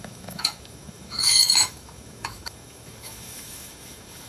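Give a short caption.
Metal spoon clicking and scraping against a tin can of wet cat food as the pâté is dished out.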